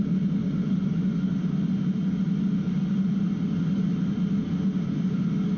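Gas burner of a commercial wok range burning steadily under an empty wok as it heats: a loud, even, low rumbling noise.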